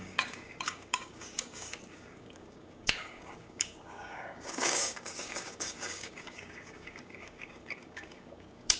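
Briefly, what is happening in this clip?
Eating sounds: a wooden spoon clicking and scraping against a metal pot and a rice bowl, with chewing between.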